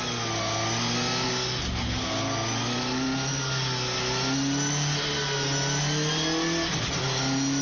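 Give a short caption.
Racing pickup truck's engine heard from on board at full race pace, revs rising and falling through a run of corners.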